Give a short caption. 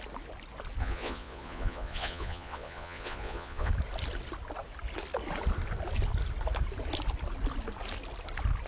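Double-bladed kayak paddle strokes on calm river water: the blades dipping and dripping in irregular splashes, with gusts of wind rumbling on the microphone.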